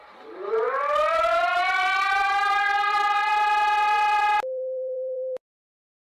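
Siren winding up from a low pitch to a steady high wail over about a second, holding it, then cutting off abruptly. A plain steady beep tone follows for about a second.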